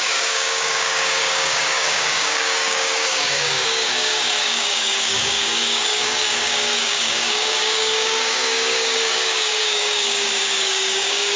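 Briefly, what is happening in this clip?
Angle grinder running with its disc against stainless steel railing pipe: a continuous loud grinding whine that wavers slightly in pitch.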